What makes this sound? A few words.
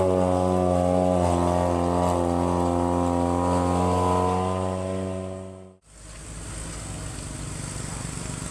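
truck engine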